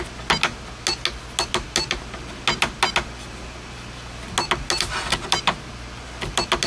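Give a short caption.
Small push buttons on the Microtronic Next Generation board's keypad clicking as they are pressed, in quick runs of a few clicks separated by short pauses.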